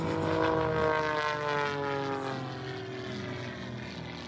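Propeller airplane flying past. Its engine note drops in pitch as it goes by, loudest about a second in, then fading.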